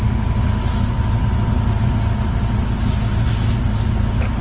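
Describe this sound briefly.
City bus engine running steadily, heard from inside the cabin near the front.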